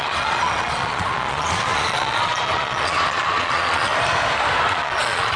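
Indoor volleyball rally: the ball is struck and played on the court, with sharp hits over the steady din of a large, echoing hall.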